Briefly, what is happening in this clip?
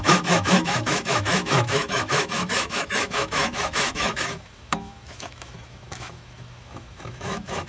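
Hand-tool strokes rasping back and forth against the work in a steady rhythm.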